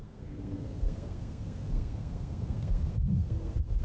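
Clothing rustling against a clip-on microphone as the wearer moves, a steady rushing noise with low thumps near the end.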